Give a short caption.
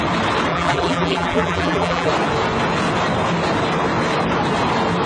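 Ship's anchor chain running out uncontrolled over the windlass, a loud continuous clattering rattle.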